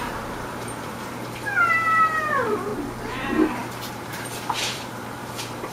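Seven-week-old Cornish Rex kitten meowing: one long, high call about one and a half seconds in that slides down in pitch, after a faint short mew near the start. A few light clicks follow later.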